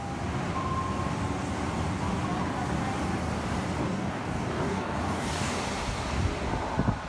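Osaka Metro Tanimachi Line subway train running out of the station past the platform screen doors: a loud, steady rush and rumble. The hiss dies away near the end, leaving a few low thumps.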